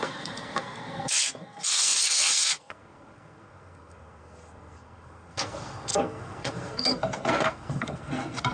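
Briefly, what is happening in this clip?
Drill press drilling quarter-inch holes in an O1 tool steel knife blank.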